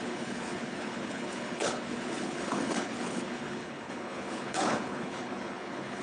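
Cardboard masking sheets being handled and fastened around a harp: three sharp snaps about one and a half, three, and four and a half seconds in, the last followed by a short rasp.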